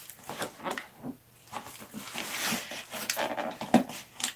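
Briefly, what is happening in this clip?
Cardboard box being cut and torn open by hand: irregular scraping, tearing and rustling of cardboard and packing tape.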